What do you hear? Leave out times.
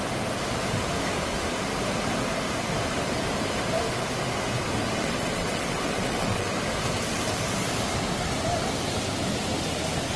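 Steady rush of falling water with a faint murmur of distant voices.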